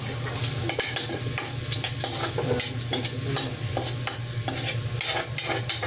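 Food sizzling in a frying pan while a utensil stirs and turns it, scraping and clicking against the pan again and again at an irregular pace.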